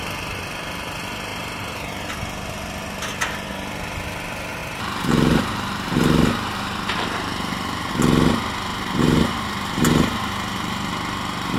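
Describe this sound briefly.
Portable petrol generator engine running steadily.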